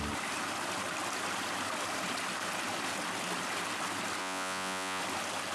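Steady rushing of a woodland stream, an even hiss without a rhythm.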